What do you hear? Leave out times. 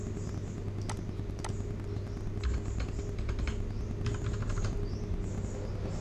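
Computer keyboard typing: scattered key clicks and a few quick runs of them, over a steady low hum.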